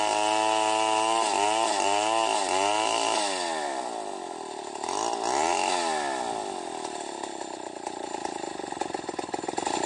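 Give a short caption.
Stihl MS 070 two-stroke chainsaw ripping lengthwise through a large albasia log, its engine speed sagging and picking up again over and over under the load of the cut.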